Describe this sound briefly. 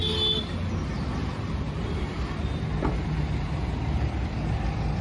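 Steady rumble of car engines and traffic around a car.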